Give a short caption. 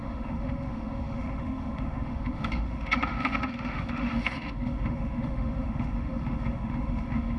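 ATV engine idling steadily while the machine stands parked.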